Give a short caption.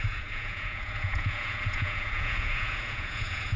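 Skis scraping and hissing over packed snow on a downhill run, with wind buffeting the camera microphone.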